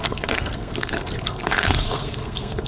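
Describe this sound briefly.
Dogs biting and tearing at a whole raw chicken.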